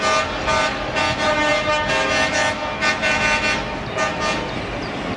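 Truck horns tooting in a run of short notes that change in pitch, cutting off near the end.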